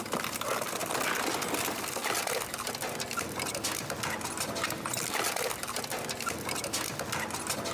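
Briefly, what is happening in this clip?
Twin-shaft shredder's toothed cutters crushing and tearing rusty metal scrap, a dense, continuous run of cracking and grinding impacts.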